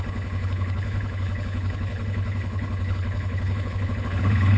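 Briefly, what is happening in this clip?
ATV (quad bike) engine running at low speed.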